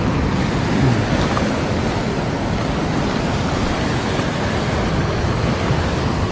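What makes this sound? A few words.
ocean waves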